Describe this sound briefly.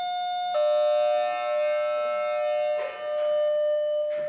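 Lift arrival chime ringing two notes.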